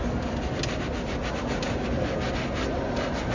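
A sneaker being scrubbed with a brush and foaming cleaner: a fast run of repeated rubbing strokes.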